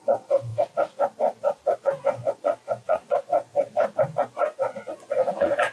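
Pencil hatching on drawing paper: faint, quick, even strokes, about five a second, laying in half-tone shading, with a quicker flurry of strokes near the end.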